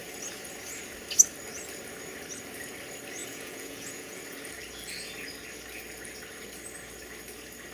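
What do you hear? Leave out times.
Carolina wren nestlings begging with short, high-pitched chirps while a parent feeds them at the nest hole.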